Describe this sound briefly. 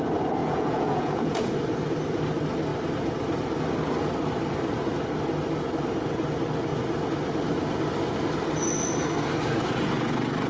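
Steady outdoor background noise with road traffic passing.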